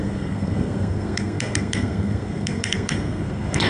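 Small plastic push-buttons on an e-bike display's handlebar remote clicking as they are pressed: a quick run of four clicks about midway, four more a second later and one near the end, over near silence.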